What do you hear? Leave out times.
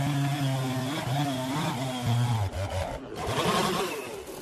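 Husqvarna two-stroke chainsaw running at high revs as it cuts through a large log.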